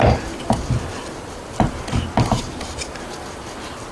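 Wooden ham stand (jamonero) being handled and adjusted: a sharp wooden knock near the start, then several lighter knocks and clicks over the next two seconds.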